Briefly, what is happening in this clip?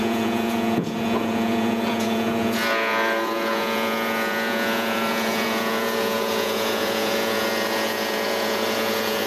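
Combination planer-thicknesser running continuously, its motor and spinning cutterhead giving a steady hum with several held tones as timber boards are fed through and planed.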